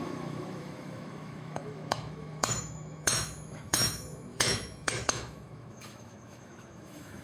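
About eight hammer blows in quick succession, each with a short metallic ring, while a reworked claw-hammer axe head is driven onto its wooden handle on an anvil.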